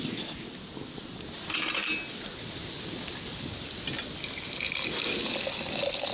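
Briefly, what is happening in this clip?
Water poured from a kettle into a ceramic teapot, the pitch of the pour rising as the pot fills.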